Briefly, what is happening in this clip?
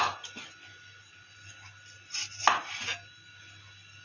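Crinkle-cut knife slicing down through a raw peeled potato and striking a wooden cutting board.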